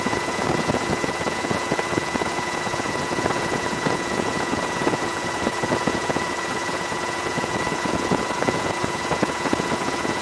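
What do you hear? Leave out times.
Steady helicopter noise with a high, even turbine whine over a rushing hiss.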